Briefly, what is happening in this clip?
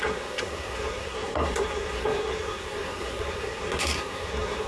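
Shirt fabric being moved and folded by hand on a wooden tabletop: scattered light taps and knocks of hands and cloth against the table.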